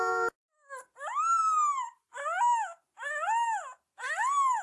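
Rottweiler puppy howling: a short yelp, then four high howls that each rise and fall in pitch. The howls come after the last held note of a sung tune, which cuts off suddenly.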